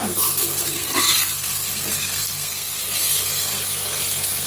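Raw chicken pieces and onions frying in oil in a seasoned kadai, a steady sizzle. A perforated steel spatula stirs them, scraping briefly near the start and again about a second in.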